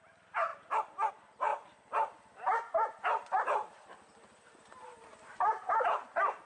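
Hunting dogs barking in quick runs of short, loud barks: about a dozen in the first half, a pause of nearly two seconds, then a handful more near the end.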